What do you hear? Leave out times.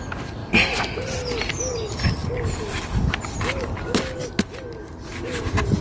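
Compost mix tipping out of a plastic tub into a wheelbarrow, with scattered knocks as the tub is tapped against the barrow.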